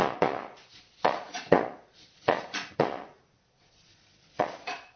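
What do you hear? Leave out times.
Kitchen knife cutting the peel and pith off an orange and slicing out its segments on a wooden chopping board: a string of short, irregularly spaced cutting strokes.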